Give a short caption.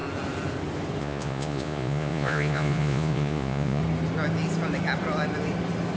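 City bus engine running with a steady low drone, heard from inside the passenger cabin while the bus is under way.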